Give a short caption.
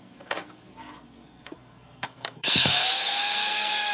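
A hammer taps the wooden frame a dozen or so times.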